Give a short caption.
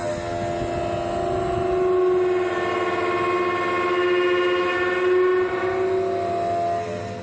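High-speed CNC wood turning lathe cutting a rolling-pin blank on its first roughing pass.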